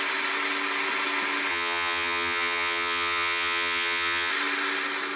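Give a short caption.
Built-in electric fan pump of a Bestway inflatable single bed running steadily in deflate mode, drawing the air out of the mattress.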